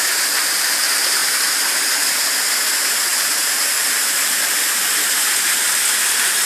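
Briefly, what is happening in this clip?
Water of a small waterfall splashing steadily onto rocks and into a pool.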